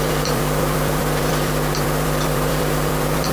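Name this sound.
computer mouse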